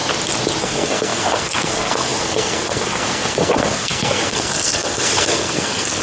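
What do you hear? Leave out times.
Close-miked chewing of soft rice noodles: wet, irregular mouth clicks and smacks, with a few short hissing slurps along the way.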